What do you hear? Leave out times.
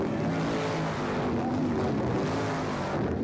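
Methanol-burning sprint car engines running hard on a dirt oval.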